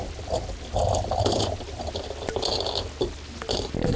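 Handling noise close to the microphone: several sharp knocks and clatters at irregular times, with short stretches of rustling and scraping, as items on a desk are moved about.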